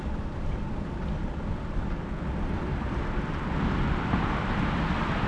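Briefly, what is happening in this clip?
Wind rumbling on a GoPro action camera's microphone while riding a bicycle.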